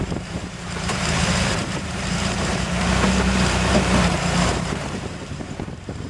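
Ford Bronco II driving slowly over a rough trail: the engine hums steadily at a low pitch under a rushing, rattling noise that swells and fades.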